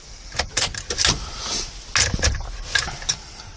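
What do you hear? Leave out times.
A scatter of light clicks and small rattles from the ignition key and the keys on its ring being handled and turned, between cold-start attempts on a Renault Kangoo II 1.5 dCi diesel; the engine is not running.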